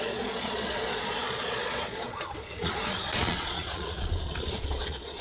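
Battery-powered ride-on toy Jeep driving across grass, its small electric motor giving a faint steady whine. A single sharp click about three seconds in is the loudest sound, and a low rumble follows near the end.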